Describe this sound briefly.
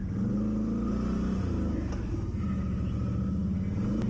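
ATV (quad) engine running at a low, fairly steady throttle while the quad is ridden along a dirt track, its pitch rising slightly a few times.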